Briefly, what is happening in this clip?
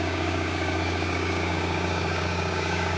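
Heavy road-construction machine's diesel engine running steadily at an even speed.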